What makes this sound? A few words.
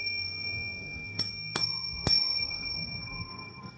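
bell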